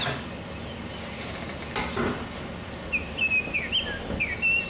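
Two soft wooden knocks as a thin maple board and a pine slat basket are set down on a wooden workbench, one just after the start and one about two seconds in. A quick run of faint, high bird chirps follows in the last two seconds, over quiet room tone.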